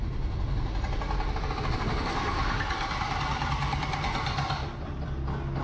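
Vehicle engine running with road noise while driving. From about one to four and a half seconds in, a loud, fast, harsh rattle joins it.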